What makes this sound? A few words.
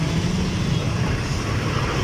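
train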